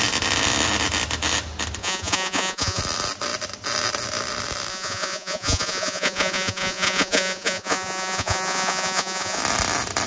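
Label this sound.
welder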